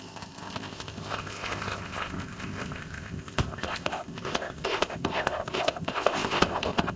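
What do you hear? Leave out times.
Close-up crunching and chewing of a crisp pan-cooked pizza.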